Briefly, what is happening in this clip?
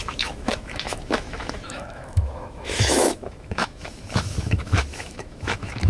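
A person eating spicy pork trotters and noodles right at the microphone.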